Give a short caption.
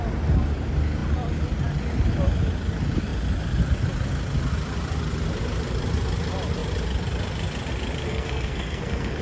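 Outdoor ambience of a busy dining strip: diners and passers-by talking over a steady low rumble, with a few brief louder swishes.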